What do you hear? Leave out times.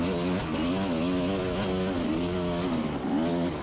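Enduro dirt bike engine running hard, its pitch rising and falling again and again as the throttle is opened and closed, with a few stretches of steadier running in between.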